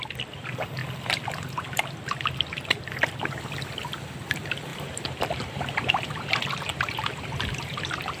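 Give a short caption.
Fish thrashing in shallow muddy water: many quick small splashes and drips.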